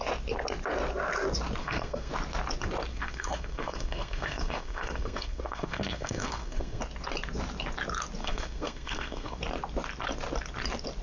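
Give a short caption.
A person biting and chewing crispy fried snacks (BHC Bburing hot dogs or cheese balls), a dense run of sharp crunches that keeps going.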